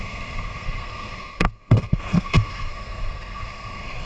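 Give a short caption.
Muffled surf and wind noise through a GoPro's waterproof case.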